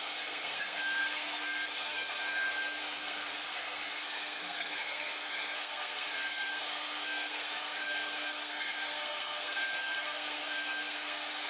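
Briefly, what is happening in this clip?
A three-spindle CNC wood router carving a decorative pattern into a wooden board: a steady, loud spindle-and-cutter noise.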